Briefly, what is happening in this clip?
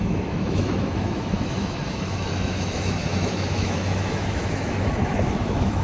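Caterpillar tracked excavator's diesel engine running steadily as it swings its boom and lowers its bucket.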